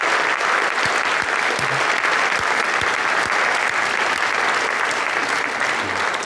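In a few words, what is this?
applause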